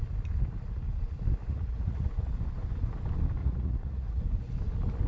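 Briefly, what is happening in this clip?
Wind buffeting a helmet camera's microphone as a mountain bike rolls along dirt singletrack, a steady fluttering low rumble.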